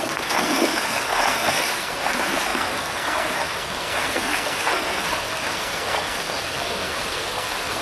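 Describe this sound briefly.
Water splashing as a person wades through a shallow stream, over a steady rush of flowing water.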